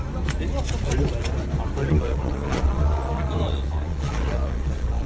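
Low, steady rumble of a boat on the water, with faint voices talking over it.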